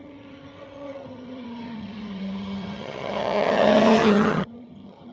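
MV Agusta Stradale 800's three-cylinder engine as the bike comes up and passes at speed, growing louder to a peak about four seconds in. The sound then cuts off suddenly, and a quieter, steady engine note carries on.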